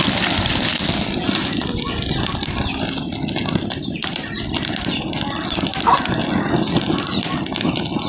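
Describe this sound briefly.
Open fire of dry fronds and leaves crackling under a bundle of fresh peanut plants roasting in their pods: irregular sharp crackles and pops over a steady low rush.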